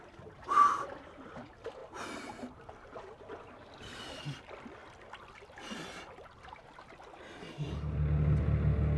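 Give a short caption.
A person splashing in lake water, a scatter of separate splashes over a soft wash.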